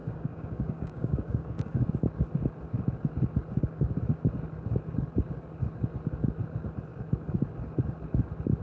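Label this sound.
patting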